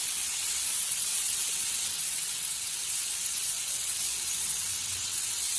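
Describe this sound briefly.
Smashed beef burger patties sizzling on a hot Blackstone flat-top griddle: a steady high hiss of frying fat.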